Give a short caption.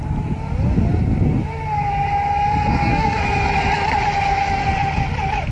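Atomik Barbwire XL RC speedboat's electric motor, on a 3S battery, whining as the boat runs at speed.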